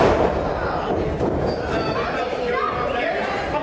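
A wrestler slamming down onto the wrestling ring's canvas: one loud impact right at the start that rings out briefly, followed by overlapping crowd voices and shouts.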